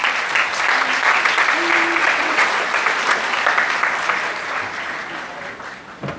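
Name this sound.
applause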